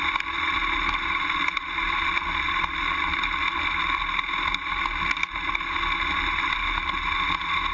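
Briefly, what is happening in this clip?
BMW F800GS motorcycle's parallel-twin engine running at a steady, unchanging speed as the bike rolls along a grassy dirt track, with a few brief knocks from bumps.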